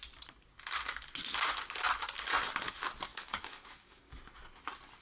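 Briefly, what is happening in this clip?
Trading-card pack wrappers crinkling and tearing as packs are opened.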